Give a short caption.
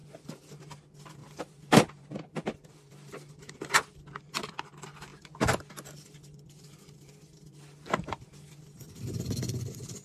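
Sharp clicks and taps of a plastic tool case and small metal pistol parts being handled on a workbench.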